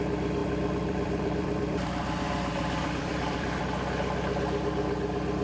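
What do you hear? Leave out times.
An electric drill spins the pinion of a 1979 Triumph Spitfire differential on the bench, making a steady motor whir and gear whine. One drum is held still by hand, so the spider gears inside turn and the other axle spins.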